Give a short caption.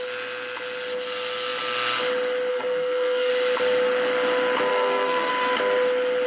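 An RCA AR-77 shortwave receiver being tuned: hiss and static through its speaker.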